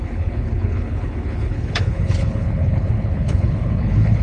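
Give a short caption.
John Deere tractor engine running steadily, heard from inside the cab.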